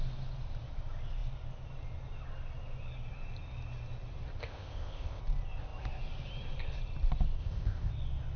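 Wild turkey gobbling over a steady low rumble.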